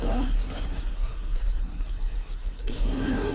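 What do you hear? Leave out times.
Motocross dirt bike engine, heard from the rider's helmet, revving up and dropping back again and again as the rider works the throttle, with a steady low rumble underneath.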